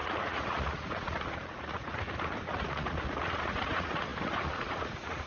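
Strong wind buffeting the microphone over the surf of breaking waves: a dense rushing noise with a low rumble that swells and eases.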